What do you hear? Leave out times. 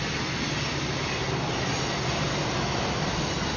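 Diesel freight locomotive engine running, a steady low drone over the noise of a passing train.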